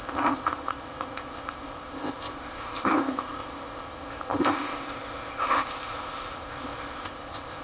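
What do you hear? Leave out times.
Handling noise of a new impact drill and its accessories: several sharp knocks as parts are picked up and set down on a workbench.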